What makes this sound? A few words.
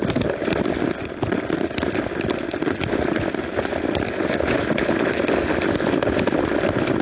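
waterfall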